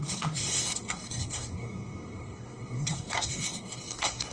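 Soft rustling and brushing handling noises in a few short bursts as hands turn a smartphone over and set it down on a hard surface.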